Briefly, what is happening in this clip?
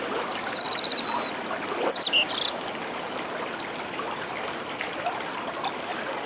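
A river in flood running with a steady rush of water.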